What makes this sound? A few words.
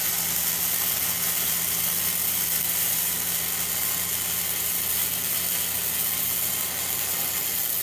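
welding arc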